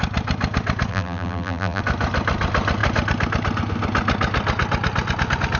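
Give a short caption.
Single-cylinder diesel engine of a two-wheel walking tractor running steadily under load, pulling a loaded trailer through deep paddy mud.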